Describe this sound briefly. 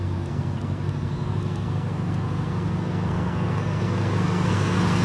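Camaro V8 running at low, steady revs as the car approaches, its low exhaust note growing steadily louder.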